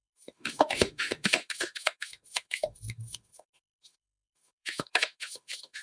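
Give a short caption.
A tarot deck being shuffled by hand: quick runs of cards flicking against each other in about five bursts with short pauses between.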